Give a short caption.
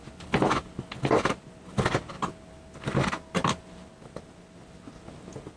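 Kitchen handling sounds.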